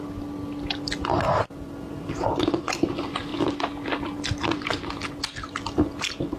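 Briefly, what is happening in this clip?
Biting and chewing chocolate-coated strawberries: a steady run of crisp crunches as the hard chocolate coating breaks, with chewing in between.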